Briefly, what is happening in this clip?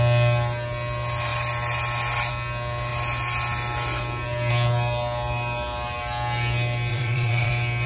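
Corded electric hair clippers running with a steady buzz, with short louder rasps now and then as they are pushed over a closely shaved scalp.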